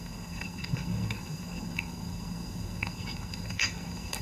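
Cat chewing a chicken wing: scattered small crunches and clicks, with one sharp crack nearly four seconds in and a smaller one just after.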